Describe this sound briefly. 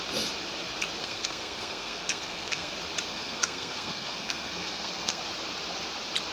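Eating sounds close to the microphone.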